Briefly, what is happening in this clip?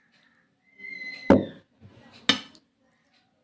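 A domestic cat meowing.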